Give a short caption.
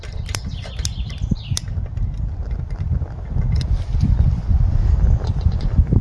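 Light metal clicks and clinks as a folding BCB stove is handled and a metal camping kettle is set on it, over a steady low rumble.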